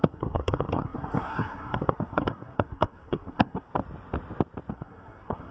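Irregular crackles and bumps of wind and handling on a phone microphone, over the low rumble of a car.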